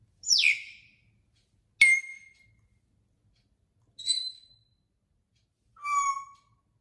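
African grey parrot giving four short whistles and calls, one every second or two, the first falling in pitch and the second starting with a sharp click. These are contact calls to its owner, who has left the room.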